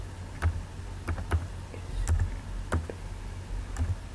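Computer keyboard typing: a handful of separate keystrokes at an uneven pace, faint.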